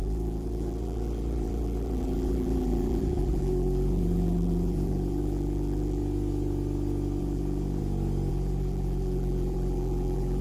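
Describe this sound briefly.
Mazda RX-7's twin-rotor rotary engine idling steadily just after a cold start.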